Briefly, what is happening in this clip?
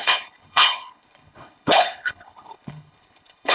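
Metal spoon clinking and scraping against a metal pot as chopped tomatoes are stirred into frying onions.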